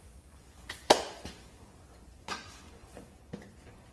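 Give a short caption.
Light clicks and taps of hands and tools working on a scooter engine.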